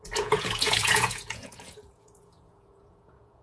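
Water splashing at a bathroom sink as a face is rinsed with the hands, one burst of about a second and a half that trails off, then only faint background.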